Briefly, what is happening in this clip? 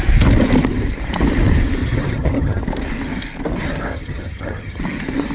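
Mountain bike riding down a dirt singletrack: a continuous rush of tyre and wind noise with frequent clattering knocks and rattles as the bike goes over bumps and roots.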